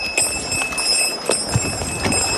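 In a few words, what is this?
bell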